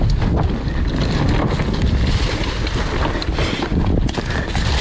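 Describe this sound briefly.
Wind rushing over the microphone with the rumble and rattle of a mountain bike riding a rough dirt trail, with many short knocks from bumps throughout.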